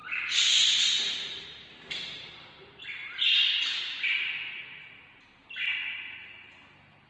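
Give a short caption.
Budgerigars squawking.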